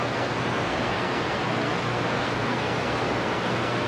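Steady hiss of band static from a radio transceiver's speaker while it sits in receive with no station talking, a faint low hum underneath.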